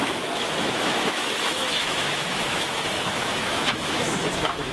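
Pool water splashing and churning steadily around swimmers, with a couple of sharper splashes near the end.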